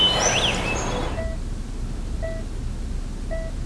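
Birds chirping faintly for about the first second, then a bedside patient monitor beeping softly about once a second.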